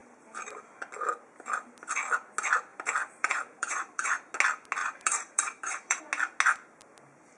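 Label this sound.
spoon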